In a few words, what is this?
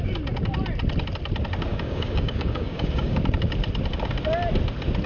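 sailboat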